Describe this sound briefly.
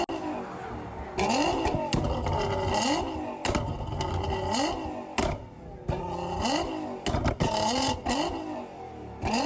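Stage 2 tuned Nissan GT-R's twin-turbo V6 revved over and over, each blip rising in pitch, with loud bangs and crackles from the exhaust as unburnt fuel ignites and flames shoot from the tailpipes.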